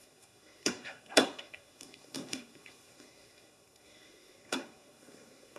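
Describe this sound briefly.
Plastic parts of an Alcatel 3C phone's display and frame being handled and set down on a table: scattered clicks, taps and short scrapes.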